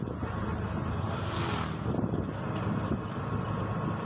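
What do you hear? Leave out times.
TVS King Deluxe three-wheeler running along the road, heard from inside the cab, its engine mixed with steady road and wind noise.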